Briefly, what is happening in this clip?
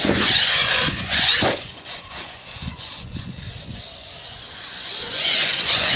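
HPI Savage Flux HP brushless RC monster truck driving on dry grass.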